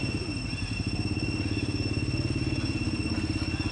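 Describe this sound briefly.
An engine idling steadily with a fast, even pulse, with a steady high whine above it.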